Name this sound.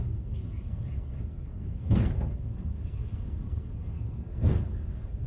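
funicular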